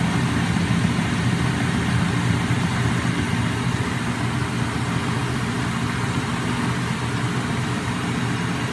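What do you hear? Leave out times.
Small 12 V DC electric motor spinning a heavy flywheel on a homemade magnet-motor rig, with its other DC motors turning as generators: a steady mechanical hum and whir.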